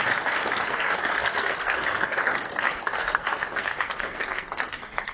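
Audience applause: many people clapping at once, loud and dense, dying away over the last couple of seconds.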